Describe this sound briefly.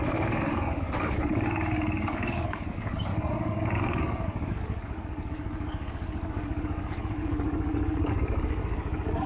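Yamaha XTZ 125 motorcycle's single-cylinder four-stroke engine running.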